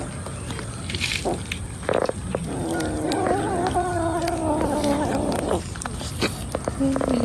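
Cats eating raw fish from a metal tray, with wet chewing clicks throughout and a sharp clatter about two seconds in. A cat gives a low, wavering growl from about two and a half to five and a half seconds in, and a shorter growl falling in pitch near the end.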